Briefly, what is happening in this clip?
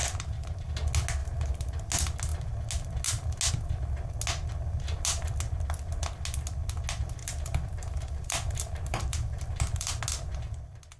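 Wood fire crackling: irregular sharp pops and snaps from burning firewood over a low steady rumble.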